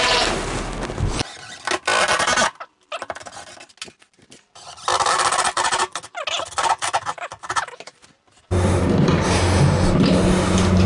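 Metal hanger bolts being driven and turned into the wall for a pedestal sink: two short bursts of rasping, clicking metal, about one and a half and four and a half seconds in. A low steady hum comes in near the end.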